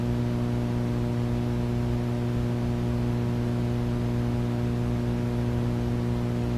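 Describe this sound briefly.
Steady electrical mains hum, a low buzz with a stack of higher overtones over faint hiss, unchanging throughout.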